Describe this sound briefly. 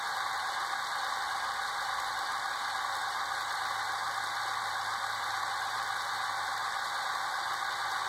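Diesel prime mover sound from the onboard sound system of an HO scale Broadway Limited Paragon 4 GE ES44AC model locomotive, running steadily through its small built-in speaker.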